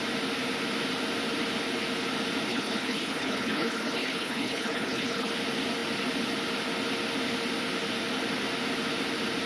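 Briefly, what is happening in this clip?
EMotorWerks SmartCharge-12000 EV charger running under load, a steady hum and hiss with one constant mid-pitched tone.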